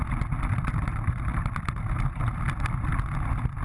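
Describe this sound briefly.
Axial AX10 Deadbolt RC truck's electric motor and geared drivetrain whining steadily as it drives through snow, heard from a camera mounted on the truck itself.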